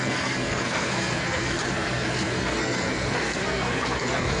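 Floodwater rushing across a road, a steady wash of water noise, with a low steady hum underneath.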